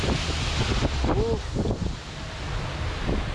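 Wind buffeting the microphone on a moving open boat, a steady heavy rumble, with water rushing past the hull. A brief faint voice sounds about a second in.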